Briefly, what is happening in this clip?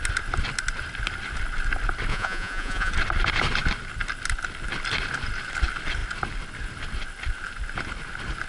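Mountain bike riding fast over rocky singletrack, picked up on the rider's camera. Tyres and suspension rumble and rattle over stones.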